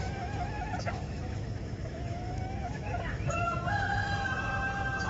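Rooster crowing: one long crow starting about three seconds in, dropping in pitch at the end, after a few shorter chicken calls.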